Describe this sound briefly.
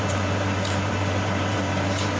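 Steady low mechanical hum from a room appliance, with faint scattered clicks and smacks of someone chewing grilled pork belly.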